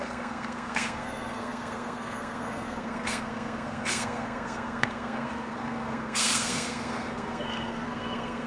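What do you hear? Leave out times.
A bus engine running slowly as the bus manoeuvres.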